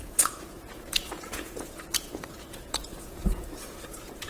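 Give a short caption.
Close-miked eating sounds: chewing and biting into fried chicken and scallions, with scattered small crunches and clicks and a few soft low thumps.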